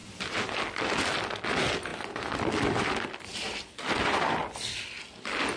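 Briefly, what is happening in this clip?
Freshly washed wheat grain being scooped by hand into a woven plastic sack.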